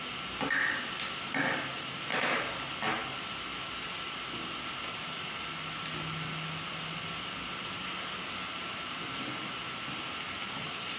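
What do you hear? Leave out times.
Laser-cut MDF pieces clicking and knocking as an upright piece is pressed firmly into the slots of the stand's base.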